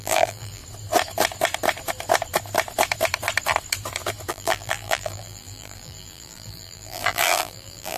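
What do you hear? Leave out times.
Small knife chopping a red onion on a wooden cutting board. There are a few single cuts.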